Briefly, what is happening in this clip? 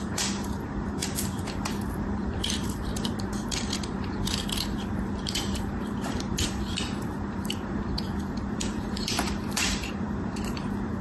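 Craft knife blade carving a small starch-coated soap cube, giving a run of irregular crisp crackles and snaps as brittle flakes break off.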